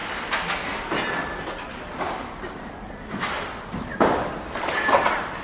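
Footsteps on a cobbled street, a short knock roughly every half second to second, with people's voices in the background.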